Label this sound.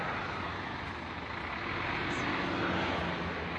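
truck engine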